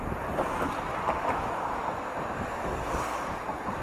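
Wind rushing over the microphone of a camera on a moving bicycle, mixed with the tyre and engine noise of cars passing in the next lane.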